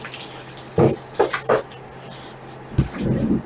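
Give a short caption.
Trading cards being handled at a table.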